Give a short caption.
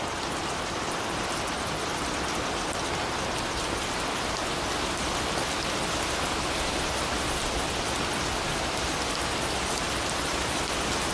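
Steady recorded rain: an even hiss with faint, scattered drop ticks, used as the masking track of a layered subliminal affirmation audio.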